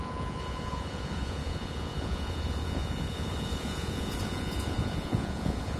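Hiroden Green Mover LEX low-floor electric tram pulling out of the stop and rolling past. It runs with a steady electric whine that shifts to higher tones about a second in, over a low running rumble. The low rumble grows louder near the end.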